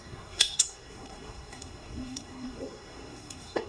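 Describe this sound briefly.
Small eating sounds at a table: scattered sharp clicks.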